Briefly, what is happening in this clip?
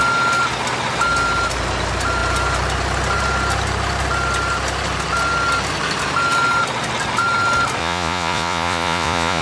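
Heavy truck sound: a low, steady diesel engine rumble.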